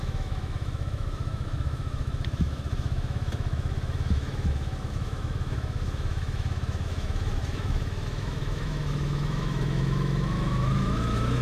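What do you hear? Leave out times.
Suzuki motorcycle engine running at low road speed, with a few short knocks along the way.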